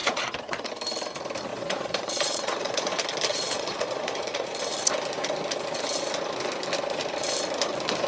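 Hand-cranked forge blower whirring steadily with its gears rattling and clicking as it forces air into the coal fire to heat the steel.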